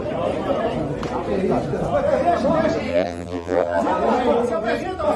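Several men's voices shouting and talking over one another in a heated argument, overlapping into a confused chatter in a large meeting room.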